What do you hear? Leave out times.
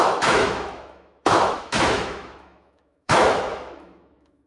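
Smith & Wesson MP-15 Sport II AR-15 rifle firing .223 55-grain FMJ rounds semi-automatically in an indoor range.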